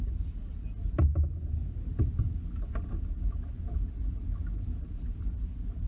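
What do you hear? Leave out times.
Steady low rumble of a small fishing boat at sea.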